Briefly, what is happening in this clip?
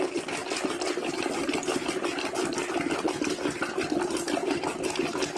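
Electric lassi churner spinning a wooden churning stick in a steel pot of yogurt, mango, milk and ice: a loud, steady motor hum with the liquid churning.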